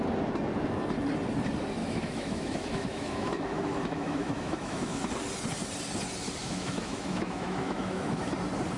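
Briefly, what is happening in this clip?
A BR Class 33 diesel locomotive passing close.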